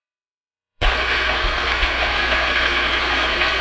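Dead silence for about the first second, then a steady hiss of background noise with a low hum, with no speech.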